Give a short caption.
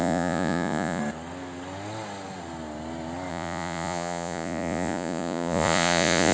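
Yamaha RX 100's two-stroke single-cylinder engine running as the motorcycle rides, its pitch rising and falling with the throttle.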